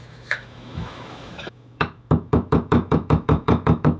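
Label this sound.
hammer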